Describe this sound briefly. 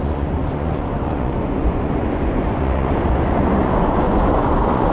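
City street traffic: a steady low hum of passing cars.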